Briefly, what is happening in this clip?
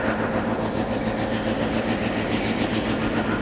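New Holland TX68 combine harvester running steadily while harvesting wheat: a constant mechanical drone with a fast, even clatter of its machinery.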